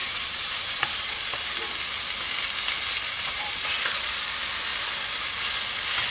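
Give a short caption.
Chicken wings frying in a little oil in a hot pan: a steady high sizzle with scattered small pops and clicks. The wings are being browned on the outside before water is added.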